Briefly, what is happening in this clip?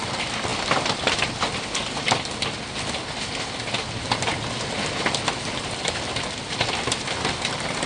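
Heavy rain pelting down on paving and puddles: a steady dense hiss dotted with many sharp hits of individual drops.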